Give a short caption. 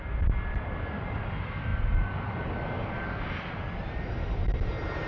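Lufthansa Airbus A319-114's CFM56 turbofans on final approach, a steady jet whine with a couple of high tones that sag slightly in pitch and come back up, growing a little louder as the aircraft nears. Wind rumbles on the microphone underneath.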